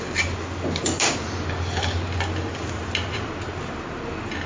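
Knife clicking and scraping against a ceramic plate while a toasted sandwich is cut and its halves are moved, with one sharper clink about a second in. A faint steady low hum runs underneath.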